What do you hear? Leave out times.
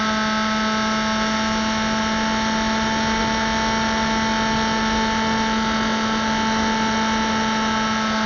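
Electric motor and propeller of a Dynam Hawk Sky RC plane whining steadily in flight, heard from a camera mounted on the plane, over a rush of wind.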